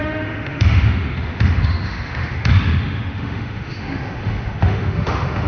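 A basketball bouncing on a hardwood gym floor, several heavy thumps about a second apart, with a few short high sneaker squeaks in between.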